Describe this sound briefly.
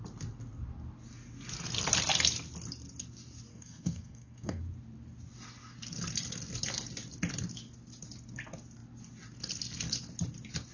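Glitter-coated block of floral foam being crushed by hand.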